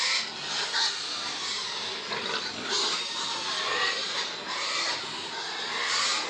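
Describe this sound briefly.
A crowded pen of pigs grunting and squealing together. The mix is loud and continuous.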